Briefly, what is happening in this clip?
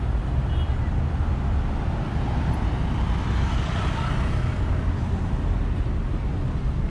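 City street traffic at a busy intersection.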